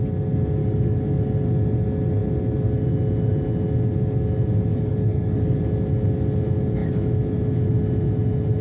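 Steady cabin noise of an Embraer 175 airliner in its climb after takeoff: the constant drone of its GE CF34 turbofan engines and the airflow, with a steady hum of held tones through it.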